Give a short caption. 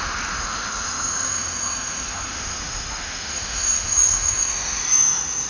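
Thin, high whine of a small model aircraft's motor flying at a distance, its pitch wavering slightly.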